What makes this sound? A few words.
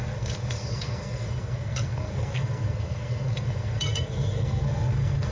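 dishes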